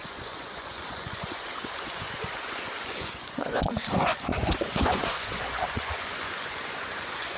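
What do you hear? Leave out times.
A small brook running over rocks between snowbanks, a steady rushing of water.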